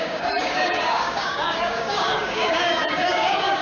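Crowd chatter: many overlapping voices talking at once, with no single speaker clear.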